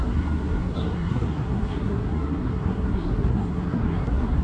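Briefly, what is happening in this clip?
Steady low outdoor background rumble.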